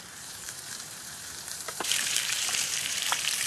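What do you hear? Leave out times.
Lamb rib chops sizzling in hot oil in a frying pan over a campfire, a steady hiss.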